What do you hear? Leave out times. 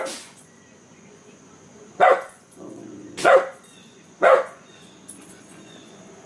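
Shetland sheepdog barking.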